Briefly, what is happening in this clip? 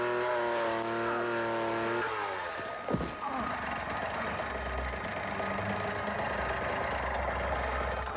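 Light aircraft engine droning steadily.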